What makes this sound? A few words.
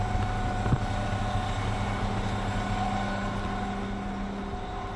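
truck engine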